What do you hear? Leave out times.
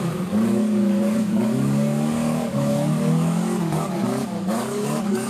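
Suzuki four-wheel-drive off-roader's engine revving hard, its pitch rising and falling over and over as it powers through deep mud.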